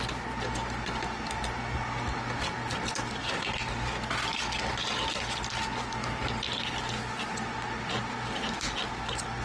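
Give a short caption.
Diagonal wire cutters snipping through the wires of a small circuit board, with small board pieces being handled and set down on a wooden bench: a run of irregular sharp clicks and snaps.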